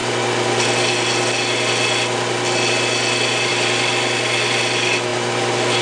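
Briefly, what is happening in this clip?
Bench combination belt and disc sander running steadily, with a small aluminum plate's edge pressed against the spinning sanding disc; the grinding rises and eases as the part is worked.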